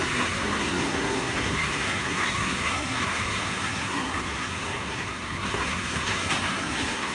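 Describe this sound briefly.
Vandaele TV22-32 tractor-PTO-driven wood chipper chipping fed-in branches: continuous loud running of the chipper and tractor, with the wood being cut and crushed into chips.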